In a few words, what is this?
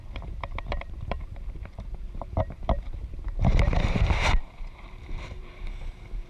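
kayak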